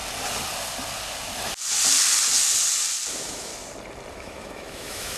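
Chopped onions, tomatoes and curry paste sizzling in a pan on a gas hob as they are stirred with a wooden spoon. About two seconds in, the sound switches abruptly to a louder, high sizzling hiss that fades away over the next two seconds.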